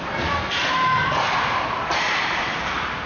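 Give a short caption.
Ice hockey play in a rink: several sharp thuds and knocks of puck, sticks and players against the boards, over a steady scraping hiss of skates on the ice, with faint shouts.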